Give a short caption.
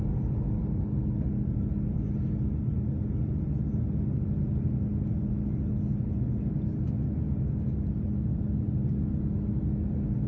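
Steady cabin roar inside an Airbus A330-900 in its climb after takeoff: the Rolls-Royce Trent 7000 engines at climb power and the rush of air past the fuselage, with a steady low hum running under it.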